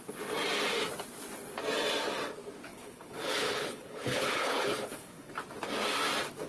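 Wooden cabinet of a Teac A-4000S reel-to-reel deck slid and turned round on a workbench: a series of soft rubbing scrapes, about one every second and a half.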